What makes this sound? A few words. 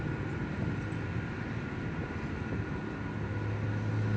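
engine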